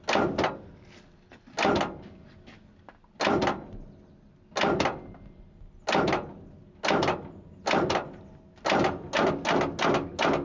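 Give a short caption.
Repeated sharp metallic knocks from the engine bay of a Kirovets K-700A tractor that has stood for six years, while its belt-driven pulley moves only a little.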